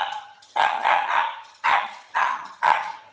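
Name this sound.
dog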